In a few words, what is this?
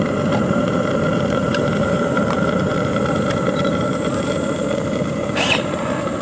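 model steam boat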